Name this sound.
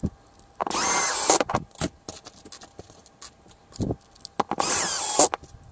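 cordless drill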